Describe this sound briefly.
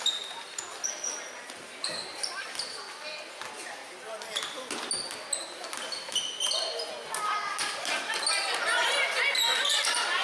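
Basketball game sounds echoing in a gym.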